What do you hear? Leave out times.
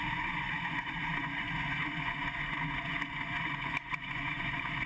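Winged dirt late model race car's V8 engine heard from inside the cockpit, running continuously with its pitch rising and falling as the throttle changes.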